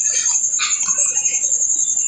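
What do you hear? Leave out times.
A ladle stirring chicken pieces in an aluminium pot, with a few light scrapes against the metal. A steady high-pitched whine runs under it throughout.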